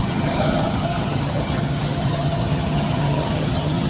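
Steady outdoor background noise of passing traffic, with motorcycle engines and faint distant voices.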